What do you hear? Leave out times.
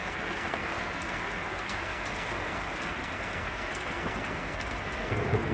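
Heavy rain pouring onto a flooded street: a steady, loud hiss of falling rain.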